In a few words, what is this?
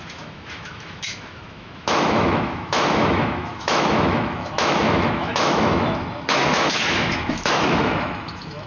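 gunshot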